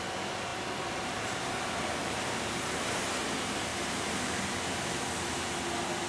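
Alstom Citadis tram standing close by, its air-conditioning and electrical equipment giving a steady whir and hiss with a faint steady hum.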